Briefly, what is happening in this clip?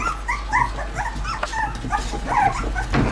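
A litter of Bichon Frisé puppies whimpering and yipping.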